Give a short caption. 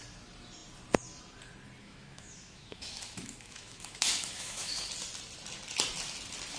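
Plastic wrap and packing tape being picked at and peeled off a parcel: irregular crinkling and rustling.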